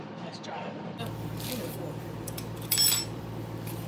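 A short, bright metallic clink with a brief ring, about three seconds in, over low voices and room noise.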